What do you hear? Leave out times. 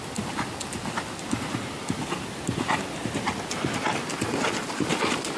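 Ridden horse trotting on sand arena footing.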